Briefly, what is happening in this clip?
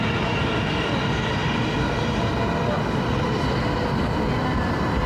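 Steady running noise of an electric commuter train heard from inside the carriage: a constant rumble with a faint steady whine over it.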